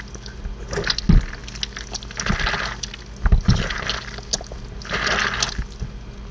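Raw ground meat mixture (pork, beef, egg, breadcrumbs and onion) squelching as it is squeezed and kneaded by hand in a stainless steel bowl. The squishing comes in three waves, with a few dull knocks, the sharpest about a second in.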